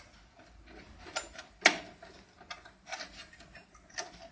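Scattered light clicks and knocks of hands handling parts and cables inside an open desktop PC's steel case. The sharpest click comes about two seconds in.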